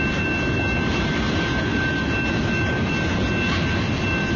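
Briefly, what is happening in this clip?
Canadian National mixed freight train's cars rolling steadily past at medium speed, a dense rumble of wheels on rail. A thin, steady high-pitched squeal runs over it.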